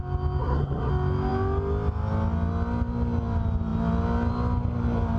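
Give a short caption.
Brabham BT62's V8 heard from inside the cockpit on track, accelerating hard with the revs climbing and dropping back at each gear change.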